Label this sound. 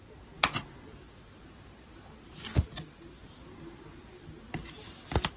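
trading cards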